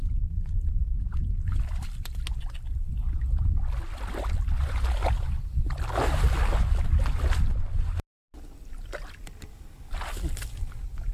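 Shallow muddy floodwater sloshing and splashing as a man wades and gropes through it with his hands, loudest in the middle of the stretch. Under it a steady low rumble of wind on the microphone; the sound cuts out for a moment about two-thirds of the way through.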